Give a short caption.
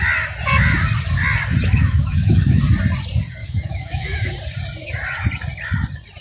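Many small birds chirping and calling in an open field, with a crow cawing among them.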